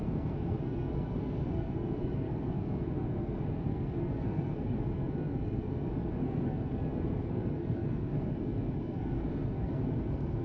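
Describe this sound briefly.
Steady cabin roar of a Boeing 737 on approach, its CFM56 turbofans and the airflow heard inside the cabin from a window seat over the wing.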